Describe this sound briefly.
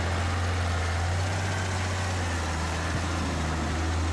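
Custom Toyota Land Cruiser rock crawler's engine running under load as it crawls over rough ground.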